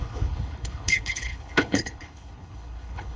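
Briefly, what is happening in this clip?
Scattered light clinks and knocks of small hard objects, several ringing briefly, over a low steady hum.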